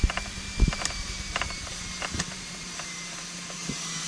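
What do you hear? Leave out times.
Small clicks and knocks of an electrical plug being handled and fitted onto a CO2 solenoid valve.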